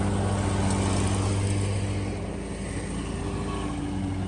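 Ferris stand-on commercial mower's engine running steadily at mowing speed, a constant low engine drone. It eases slightly about two seconds in as the mower heads away.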